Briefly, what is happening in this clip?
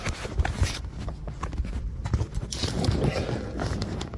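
Handling noise from a phone held close to the microphone: uneven rustling and scrapes with scattered clicks and knocks.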